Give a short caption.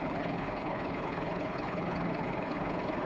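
Valtra N123 tractor's diesel engine idling.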